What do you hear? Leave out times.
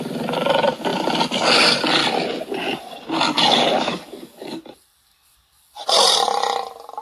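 Werewolf roars and growls.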